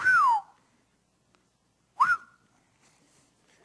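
Two short high-pitched whistle-like sounds: the first rises and then falls, and the second, about two seconds later, rises and holds briefly.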